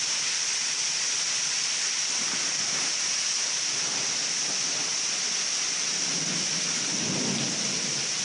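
Heavy rain pouring steadily, with a low rumble swelling and fading about seven seconds in.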